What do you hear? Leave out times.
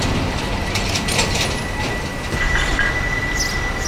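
Steady low rumble of ship engines with busy harbour noise.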